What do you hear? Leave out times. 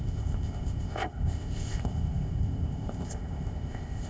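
An engine running steadily at idle.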